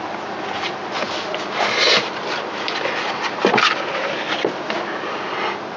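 Paperback book being handled: paper rustling and a string of taps and knocks as it is closed and turned over onto a table, loudest in two spells about one and a half and three and a half seconds in.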